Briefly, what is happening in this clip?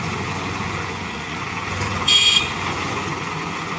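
Diesel engines of a JCB backhoe loader and a tractor running steadily as the tractor and its trailer drive up alongside the backhoe.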